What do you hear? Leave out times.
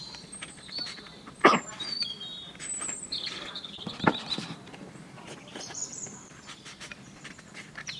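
Mukbang eating of spicy noodles and chilli peppers: slurping and chewing.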